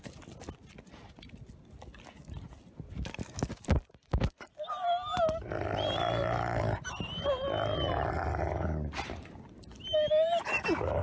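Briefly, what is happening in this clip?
Young gray wolf at the camera.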